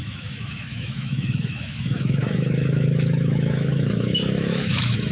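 A motor engine running steadily with a low hum, growing louder about two seconds in.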